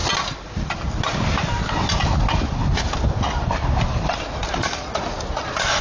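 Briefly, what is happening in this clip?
Irregular run of knocks and scrapes from a spade chopping and scraping at ice on a road surface.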